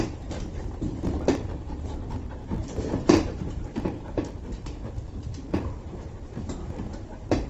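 Belgian Malinois dogs moving about inside a metal cage: irregular knocks and taps of paws and bodies on the plastic slatted floor and against the cage, the loudest about three seconds in.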